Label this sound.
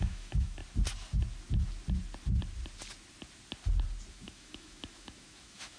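stylus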